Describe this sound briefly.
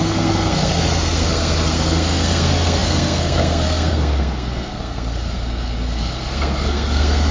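Caterpillar D7G crawler bulldozer's six-cylinder diesel engine running hard under load as the dozer pushes brush with its blade.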